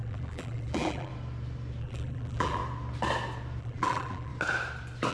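Pickleball rally: paddles striking the hollow plastic ball, about six sharp pocks, each with a short ring, coming faster in the second half. A steady low hum runs underneath.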